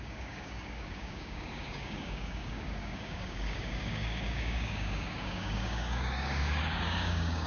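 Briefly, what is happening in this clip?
Emergency-vehicle siren: a slow wail falling and rising in pitch.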